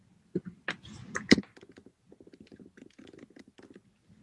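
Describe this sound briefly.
Soft computer-keyboard typing.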